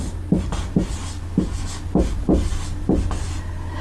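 Dry-erase marker writing on a whiteboard: a string of short, quiet strokes and taps, about two to three a second, as letters are written.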